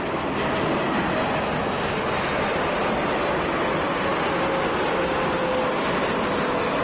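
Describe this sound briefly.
Boeing 747-8's four GEnx turbofan engines on landing approach: a steady, loud jet roar.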